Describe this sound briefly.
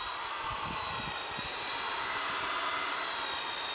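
Corded electric rotary polisher with a foam pad running while it buffs a fibreglass boat hull: a steady motor whine whose pitch wavers slowly up and down.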